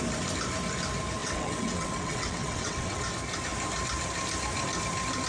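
Electric stand mixer running steadily, a constant motor hum and whine with light ticks and rattles from the beater in the steel bowl.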